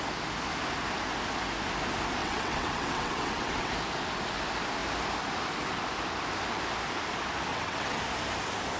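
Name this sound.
flowing water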